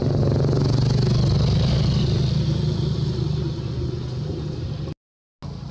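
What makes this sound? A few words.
vehicle engine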